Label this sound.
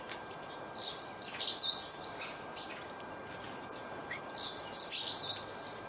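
songbird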